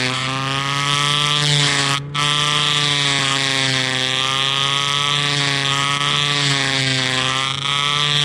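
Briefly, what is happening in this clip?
Electric sander running steadily, a motor hum whose pitch wavers slightly up and down under a bright hiss.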